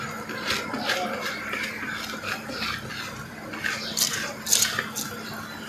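Pot of spiced pulao water at the boil, with faint, irregular small bubbling pops and fizz. A steady low hum runs underneath.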